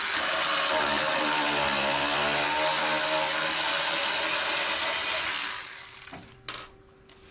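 Handheld power tool running for about six seconds as it spins out a bolt. Its motor whine starts suddenly, dips a little in pitch under load and steadies, then slows and stops, with a click near the end.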